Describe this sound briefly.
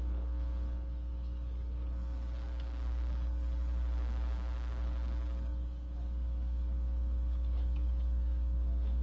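Steady low electrical mains hum.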